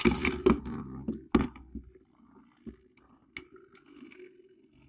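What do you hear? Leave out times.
Two Beyblade-style spinning tops whirring in a plastic dish arena, with frequent irregular clicks as they strike each other and the rim.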